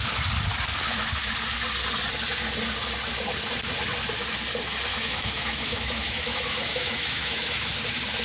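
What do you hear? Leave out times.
Irrigation water running along a furrow between crop rows, a steady rushing hiss.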